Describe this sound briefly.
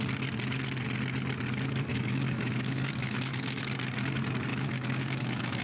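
Engine of a modified pulling tractor with open individual exhaust pipes running at a steady low speed.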